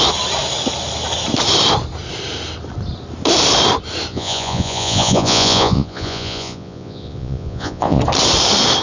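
Metal-faced sandwich roof panel being shoved across the roof, scraping in about five short bursts of about half a second each.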